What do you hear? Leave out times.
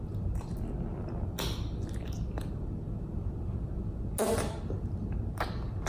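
Wet mouth sounds of someone eating mochi ice cream: a few soft lip smacks and clicks as she sucks on the chilled rice-dough ball.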